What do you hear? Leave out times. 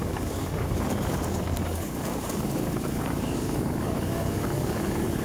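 Can-Am off-road vehicle's engine running under way, with wind rushing over the microphone.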